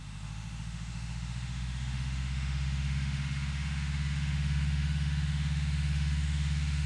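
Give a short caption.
Aeronca L3's 65 hp Continental four-cylinder engine and propeller at takeoff power on a grass-strip takeoff run.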